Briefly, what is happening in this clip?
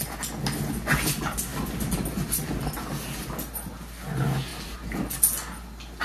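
Two dogs play-fighting on a couch, scuffling and mouthing at each other, with many short rustles and knocks.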